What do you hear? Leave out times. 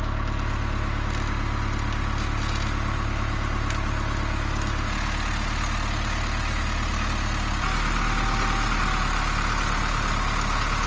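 Tractor diesel engine running steadily close by, its engine speed stepping up and down a few times as the front loader lifts a large tractor tyre off a trailer.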